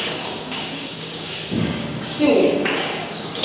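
Chalk tapping and scraping on a blackboard while writing, with brief low speech about two and a half seconds in.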